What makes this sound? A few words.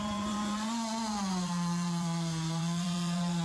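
chainsaw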